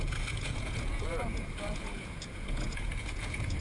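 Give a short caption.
Coxed sweep-oar rowing boat underway at normal pressure: water rushing past the hull and wind rumbling on the microphone.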